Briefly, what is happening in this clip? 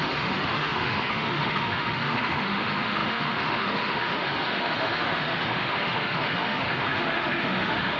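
Massey Ferguson 240 tractor's three-cylinder diesel engine idling steadily.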